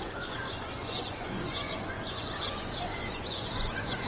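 Birds chirping in short repeated calls over steady outdoor background noise, with a brief louder sound just before the end.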